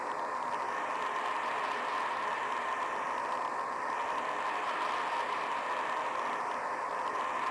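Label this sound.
static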